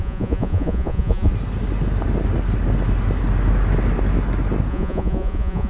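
KiwiRail DC-class diesel-electric locomotive DC4542 working under power as it pulls away, its engine rumble building as it approaches and loudest about three and a half seconds in.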